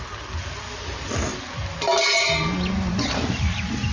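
Fried cauliflower and potato pieces going into hot spiced oil in a kadai, sizzling as they are stirred. A loud burst of sizzling comes about two seconds in and slowly dies down.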